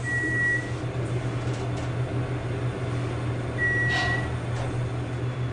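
Steady low hum of a Dover geared traction elevator in motion, heard inside the cab. A short microwave-like beep sounds twice, about three and a half seconds apart, as the car passes floors.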